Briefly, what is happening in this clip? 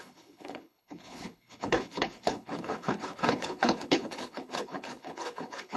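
Stanley No. 71½ router plane cutting a stopped dado: its iron scraping and shaving wood in quick repeated back-and-forth strokes.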